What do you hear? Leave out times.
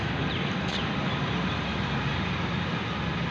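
Steady outdoor background noise, a rushing hiss over a low rumble, with a couple of faint clicks.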